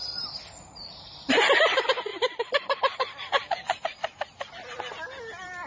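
Chicken clucking: a rapid run of clucks starts abruptly about one and a half seconds in, then slows and fades. A second run begins near the end.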